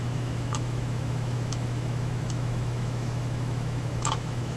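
A few faint computer mouse clicks, four in all, spaced irregularly over a steady low electrical hum.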